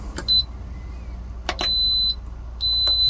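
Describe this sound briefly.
Instant Pot Duo pressure cooker's control panel beeping as its buttons are pressed: a short beep.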